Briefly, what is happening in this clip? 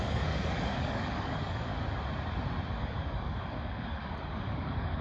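Engine roar of a British Airways Boeing 747-400 fading away after it has passed low overhead on final approach, the hiss dying first and leaving a low rumble. Wind buffets the microphone throughout.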